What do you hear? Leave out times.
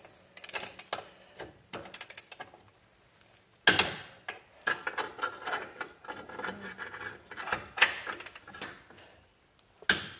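Torque wrench ratcheting on the engine mount bolts, in several short runs of quick clicks.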